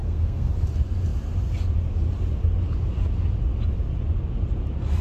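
Steady low rumble with a rustling hiss, from handling noise and fabric rubbing against a phone microphone.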